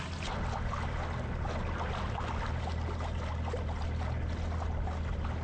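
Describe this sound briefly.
Small boat's outboard motor running steadily at idle.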